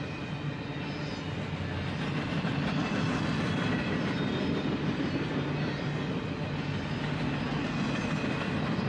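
Empty intermodal well cars of a BNSF freight train rolling past: a steady rumble of steel wheels on the rails, a little louder about two and a half to three and a half seconds in.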